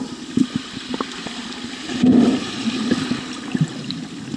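Pool water heard from under the surface: a splash as the microphone goes under, then a muffled rushing and gurgling of water stirred by swimmers' fin kicks and bubbles, with a louder surge about two seconds in.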